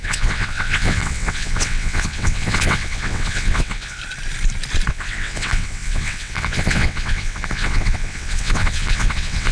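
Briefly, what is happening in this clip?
Mountain bike riding fast down a rough dirt singletrack, heard from the rider's own camera: a constant irregular rattle and knocking of the bike over bumps over a steady low rumble.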